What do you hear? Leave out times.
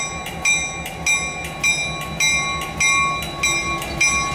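Norfolk and Western J-class steam locomotive 611 running, with a fast, even beat and rail noise. A steady high-pitched tone runs under it throughout.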